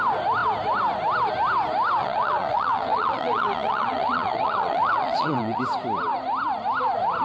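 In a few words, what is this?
siren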